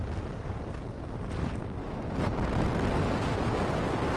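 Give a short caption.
Wind rushing over the microphone of a moving road vehicle, swelling and easing in gusts, over a steady low rumble of engine and tyres.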